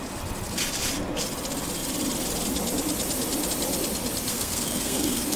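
Impact sprinkler starting up about a second in. A hiss of spraying water follows with the fast, even ticking of the impact arm, over a low rumble.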